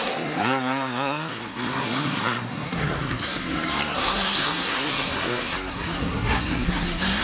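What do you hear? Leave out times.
Yamaha 250 dirt bike engine revving on a motocross track, its pitch repeatedly climbing and dropping off with the throttle.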